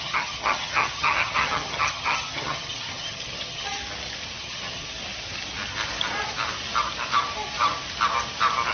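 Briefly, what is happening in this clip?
A flock of American flamingos honking.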